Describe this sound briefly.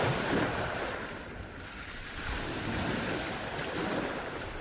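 Ocean surf.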